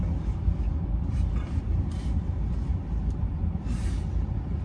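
Steady low rumble of a car idling, heard inside the cabin, with a few faint short rustles.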